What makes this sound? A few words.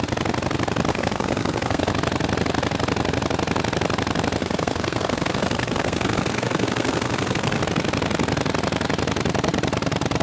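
motorcycle engine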